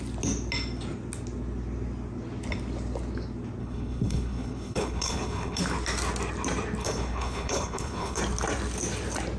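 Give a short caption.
Metal spoon scraping and clinking against a glass bowl as mashed egg yolk is stirred together with yogurt.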